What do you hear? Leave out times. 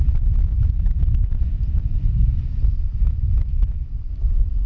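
Storm-force wind of about 55 knots buffeting an action camera's microphone on a sailing yacht's stern, a loud, constant low rumble, with the rush of breaking seas along the hull.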